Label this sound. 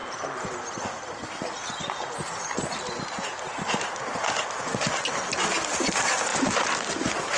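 horse hooves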